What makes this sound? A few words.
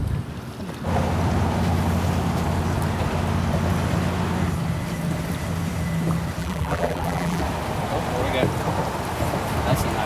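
boat motor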